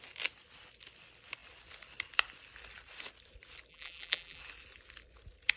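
Small scissors snipping at the tough silk wall of a cecropia moth cocoon: a faint scattering of sharp clicks and crackles, with loose plastic gloves crinkling.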